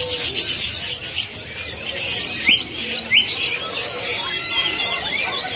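A flock of budgerigars chattering: many short chirps and quick rising squeaks overlapping without a break.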